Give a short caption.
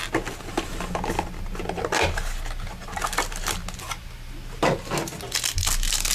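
Wrapping on a box of 2023 Panini Absolute Football trading cards being torn open and crinkled by hand. Irregular rustling.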